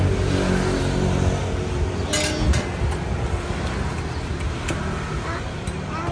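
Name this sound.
street traffic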